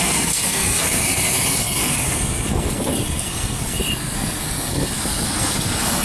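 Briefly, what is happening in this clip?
Roadside traffic of heavy diesel goods trucks and smaller vehicles passing, engines running, with horns tooting now and then.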